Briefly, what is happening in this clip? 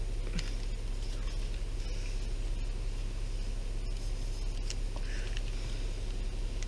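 Car engine idling, heard from inside the cabin as a steady low hum.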